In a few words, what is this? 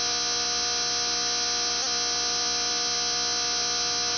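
electrical hum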